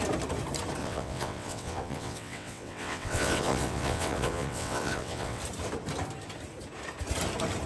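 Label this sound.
crimping machine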